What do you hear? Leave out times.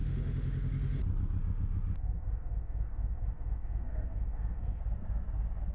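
Suzuki GSX-R sport bike engine idling steadily while the bike stands still.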